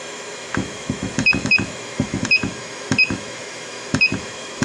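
iCharger 306B balance charger keypad: its Dec button pressed again and again, each press a click with a short, high beep from the charger, about eight in all at uneven spacing. It is the charge current being stepped down.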